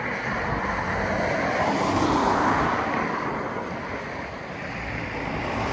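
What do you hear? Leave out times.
Outdoor road traffic: several vehicles pass one after another, each swelling and fading.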